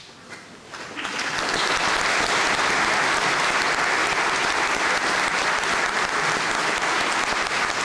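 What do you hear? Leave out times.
Audience applauding.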